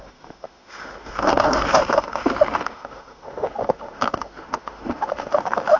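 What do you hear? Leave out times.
Crunching and rustling of footsteps through snow.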